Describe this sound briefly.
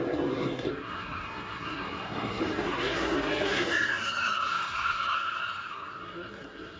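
Dodge muscle cars drifting in circles on a skidpad: tyres squealing and engines revving up and down in repeated swells.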